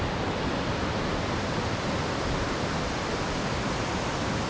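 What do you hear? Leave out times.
Boksungatang (Yongtang Falls) in Seoraksan, a large waterfall plunging into a deep rock pool, making a steady, even rush of falling water.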